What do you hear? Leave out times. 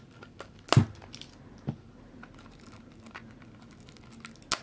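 Plastic shrink-wrap on a trading-card box crinkling and crackling as fingers handle it and pick at it, with irregular sharp crackles.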